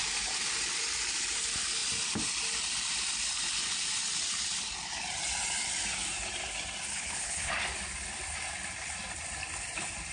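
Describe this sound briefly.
Pacific Hydrostar 1 HP electric well water pump running with water rushing through its PVC plumbing.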